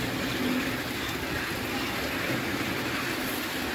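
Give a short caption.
5-inch gauge coal-fired live steam model of a Britannia locomotive running steadily along a miniature railway track, with the locomotive and the riding car's wheels running on the rails.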